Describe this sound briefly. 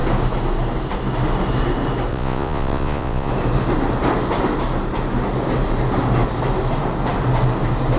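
R142 New York City subway train moving past along the platform: a steady rumble and motor hum, with the wheels clacking over rail joints.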